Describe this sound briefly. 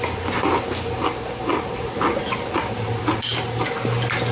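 Irregular crackling and snapping of a small high-voltage radio-frequency discharge from a Collins tube transmitter's output, with a few louder snaps. Under it is a faint steady hum, with a low tone that changes pitch now and then.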